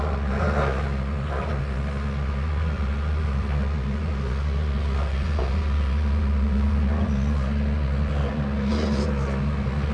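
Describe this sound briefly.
Diesel engine of a Caterpillar 320CL long-reach excavator running steadily while it works, with a few short, louder bursts of noise along the way.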